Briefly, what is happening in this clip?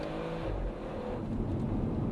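Audi RS6 C7 Performance's twin-turbo 4.0-litre V8 accelerating, heard from inside the cabin.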